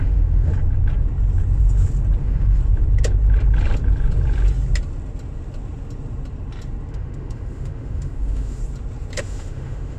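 Car cabin while driving: a steady low rumble of engine and road, which drops noticeably in level about halfway through. A few short, light clicks sound over it.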